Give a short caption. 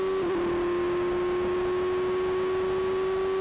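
Open-wheel race car's engine at full throttle, very loud from the cockpit.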